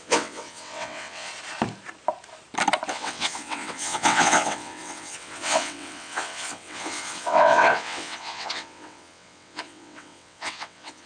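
Brass Sargent 5-pin lock cylinder being handled: irregular metallic clicks, taps and clinks as it is turned in the hands and set down on a rubber work mat. The loudest clatter comes about seven and a half seconds in.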